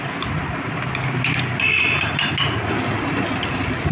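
A metal spoon clinking and scraping against a small steel grinder jar and a bowl as ground biscuit powder is knocked out, with scattered sharp clicks, a short ringing clink about two seconds in and a dull knock near the end.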